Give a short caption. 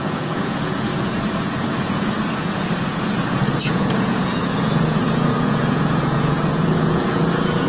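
Distant road traffic: a steady low rumble.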